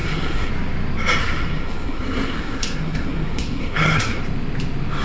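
A person breathing heavily in short, sharp breaths, about one a second, over a steady low hum.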